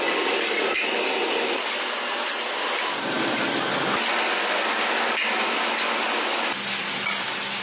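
Workshop press machinery running with metal clanks and sharp knocks as sheet-steel oil filter housings are formed and handled. The sound changes abruptly a few times.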